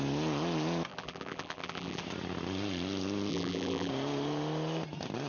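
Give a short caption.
Rally cars passing one after another on a tarmac stage, their engines revving hard, the pitch climbing and dropping at each gear change, with sudden breaks between passes. The cars include a Škoda Fabia and a Mitsubishi Lancer Evolution.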